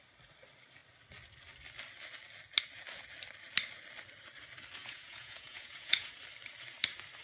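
Cake sparklers fizzing and crackling as they burn, with several sharp clicks at irregular moments.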